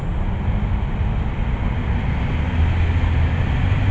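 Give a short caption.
A motor vehicle passing nearby.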